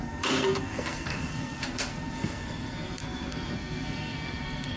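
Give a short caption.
Steady hum of workbench equipment.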